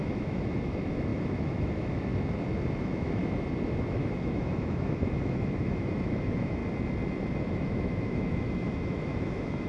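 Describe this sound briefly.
Kawasaki Ninja 300's parallel-twin engine running steadily at a constant cruising speed of about 60 km/h, mixed with wind and road noise at the rider's helmet camera.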